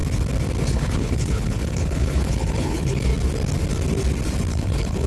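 Steady low road and engine rumble of a Mini Cooper being driven, heard inside the car's cabin.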